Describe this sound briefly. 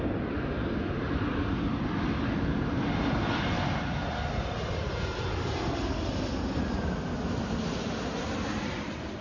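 Airbus A350-1000's Rolls-Royce Trent XWB turbofans passing low overhead on final approach.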